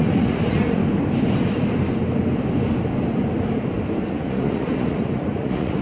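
Inside a moving R160A subway car: the steady rumble of the train running on the rails, with a few faint rail clicks in the second half.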